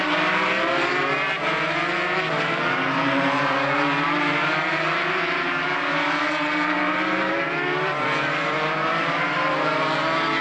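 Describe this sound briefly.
Several racing motorcycle engines revving up and down as the bikes pass through a corner, their pitches overlapping and rising and falling.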